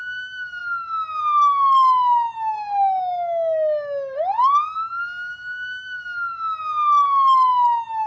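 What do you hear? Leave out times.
Ambulance siren wailing: each cycle sweeps quickly up in pitch.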